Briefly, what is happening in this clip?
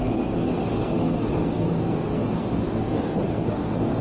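Steady hum of an electric commuter train standing at a station platform, its air conditioning and auxiliary equipment running.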